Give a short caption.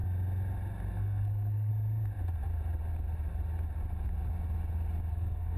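Honda CBR500R parallel-twin engine through a Two Brothers aftermarket exhaust, running under way.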